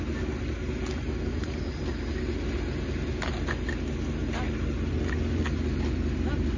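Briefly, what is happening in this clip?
Small shuttle bus engine idling, a steady low rumble, with scattered light clicks and knocks as passengers climb aboard.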